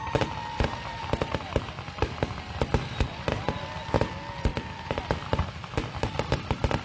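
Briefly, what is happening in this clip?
Fireworks firing in rapid succession.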